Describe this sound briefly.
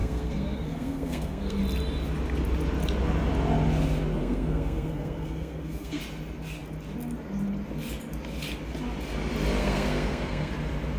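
Close-miked chewing of soft cream cake: soft wet mouth sounds with scattered small clicks and lip smacks, over a low steady hum.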